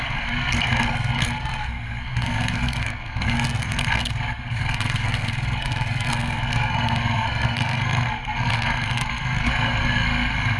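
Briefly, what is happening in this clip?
Coleman CT200U mini bike's 196cc single-cylinder four-stroke engine running steadily at a fairly even throttle while being ridden.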